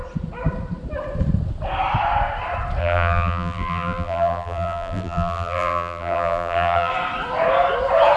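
A pack of beagles running a rabbit, baying in the brush. At first one dog gives short, repeated yelps. From about one and a half seconds in, several dogs bay together, their voices overlapping without a break and growing louder near the end.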